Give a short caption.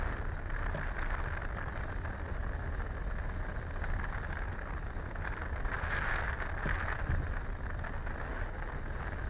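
Wind rushing over a camera mounted on a hang glider in flight.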